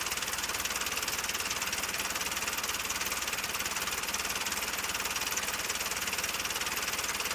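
Tractor engine running steadily with a fast, even chugging knock.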